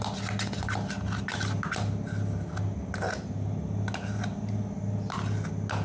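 Scattered light clicks and taps of a spoon and kitchen utensils against bowls and containers, over a steady low hum that pulses a couple of times a second.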